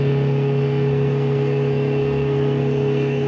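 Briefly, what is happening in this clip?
Oshkosh heavy truck's diesel engine running hard under heavy load, pulling trucks up a hill, with a loud, steady pitch that holds constant throughout.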